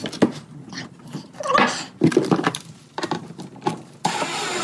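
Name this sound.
power tools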